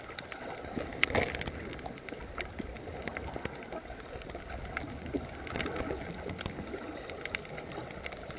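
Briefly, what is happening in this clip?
Underwater reef ambience heard through a GoPro's sealed housing: a low, steady water rush with many irregular sharp clicks and crackles.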